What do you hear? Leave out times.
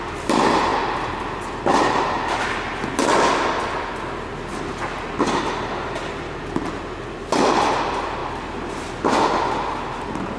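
Tennis rally on a clay court.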